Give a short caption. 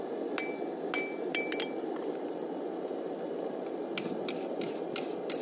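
Hand hammer striking a steel cable billet on an anvil during forge welding.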